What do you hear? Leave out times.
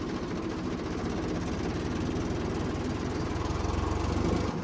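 Tractor diesel engine running steadily as it drives a water pump drawing from a well.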